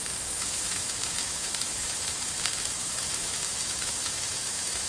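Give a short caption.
Meat sizzling on a wire grill over charcoal.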